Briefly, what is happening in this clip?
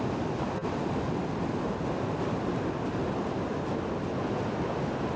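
Steady rushing of a waterfall's falling water, an even wash of noise with no breaks.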